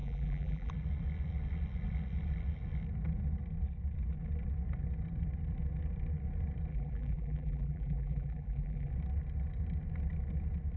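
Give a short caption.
Steady low rumble of wind and rolling noise on the microphone of a camera moving along a paved bike path.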